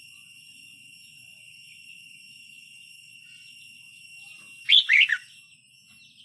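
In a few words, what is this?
bulbul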